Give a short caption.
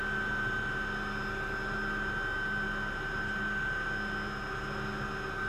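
McDonnell Douglas MD 500C (Hughes 369HS) helicopter heard from inside its cockpit in low flight: the turbine's steady high whine over an evenly pulsing low drone from the main rotor, loud and unchanging.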